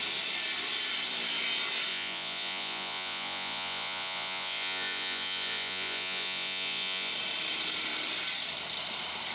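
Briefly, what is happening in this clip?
Circular saw mounted under a homemade wooden table running continuously and cutting wooden boards.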